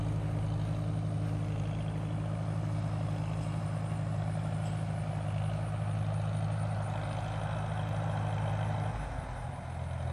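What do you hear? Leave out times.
1941 Farmall H tractor's four-cylinder engine running steadily as the tractor is driven over grass.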